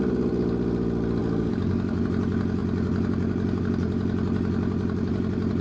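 Honda CB750's inline-four engine idling just after starting, through exhaust pipes fitted with home-made baffle inserts and no mufflers; the idle shifts slightly a little under two seconds in.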